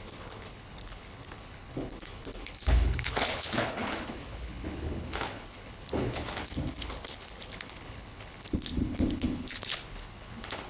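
Fingers peeling the protective plastic cover off a stainless steel watch, with its bracelet links clinking: scattered clicks, crinkles and rustles, and a few dull handling bumps.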